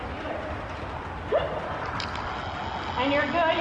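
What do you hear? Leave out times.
Indistinct, fairly quiet speech over a steady low background rumble.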